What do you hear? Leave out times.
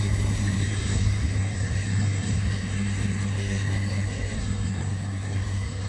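Amtrak Pennsylvanian passenger train departing under diesel power, a steady low engine drone over a rumble that slowly fades as the train pulls away.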